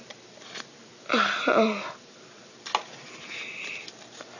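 A brief wordless voice sound, like a murmur or hum, about one and a half seconds in, then a single sharp click near the middle and a faint short high tone just after.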